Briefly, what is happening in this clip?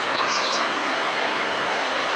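Small songbirds singing short, high, twittering phrases several times, over a steady outdoor background hiss that is the loudest sound throughout.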